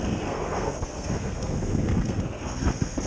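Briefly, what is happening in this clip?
Wind rushing over a helmet-mounted camera's microphone as a mountain bike descends a dirt trail at speed, with rumble and scattered knocks from the ride.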